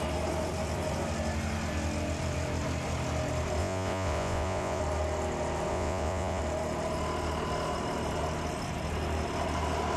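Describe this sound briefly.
Excavator-mounted vibratory pile hammer running on the excavator's diesel engine and hydraulics, vibrating a steel sheet pile down into the ground with a steady loud hum.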